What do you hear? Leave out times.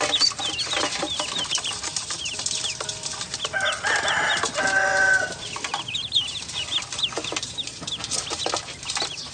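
A brood of ducklings peeping continuously: many short, high, downward-sliding peeps overlapping one another.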